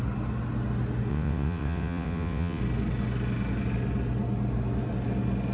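A steady low mechanical hum with a faint rumble beneath it, unchanging throughout.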